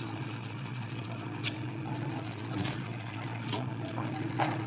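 Pencil scratching on paper in a few short, separate shading strokes, faint over a steady low hum.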